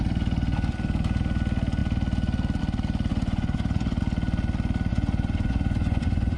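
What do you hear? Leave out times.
Apollo mini tractor engine running steadily under load, driving a rotary implement that churns soil for earthing up sugarcane. A thin, steady high whine runs through the engine sound.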